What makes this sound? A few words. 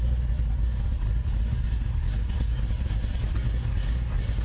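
car engine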